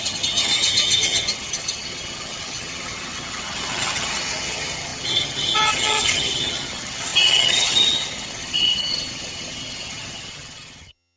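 Street traffic: a steady rumble of passing motorbikes and cars, with a few short vehicle-horn toots past the middle. The sound cuts off suddenly just before the end.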